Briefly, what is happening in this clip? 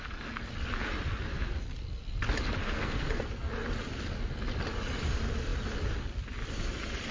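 Mountain bike ridden fast down a dirt trail: tyres rolling over dirt and stones, the bike rattling with a few sharp knocks over bumps. Wind rumbles steadily on the helmet camera's microphone throughout.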